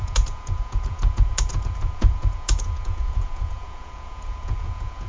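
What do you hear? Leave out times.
Typing on a computer keyboard.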